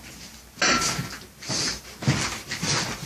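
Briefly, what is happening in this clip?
Irregular rustles and soft knocks of someone walking across a wooden floor while handling the phone.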